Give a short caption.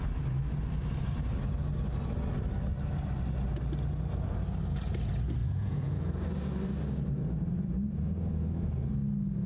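Car engine and road noise heard from inside the cabin while driving, a steady low drone whose pitch rises and falls as the car speeds up and eases off.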